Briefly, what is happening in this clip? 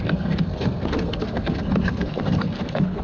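Water splashing and churning around a pedal-powered waterbike moving on the water: a steady rushing noise dotted with many small splashes.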